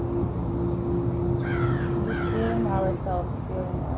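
Two short, harsh bird calls, slightly falling in pitch, near the middle, typical of a crow cawing. Faint voices sound in the background, and a steady low hum stops about three seconds in.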